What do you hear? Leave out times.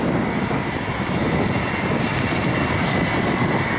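Boeing 767-277's twin turbofan engines running at taxi power as the jet rolls.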